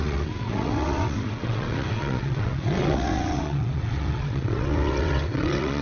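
Several side-by-side UTV engines racing on a dirt flat track, a continuous low rumble with engine pitch rising and falling repeatedly as the machines rev up and back off.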